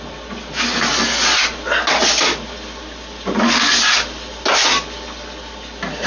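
An 8-inch steel drywall knife scraping wet SHEETROCK 45 joint compound onto the wall over metal corner bead, feathering the edges. There are about half a dozen short scraping strokes, each under a second, at uneven gaps.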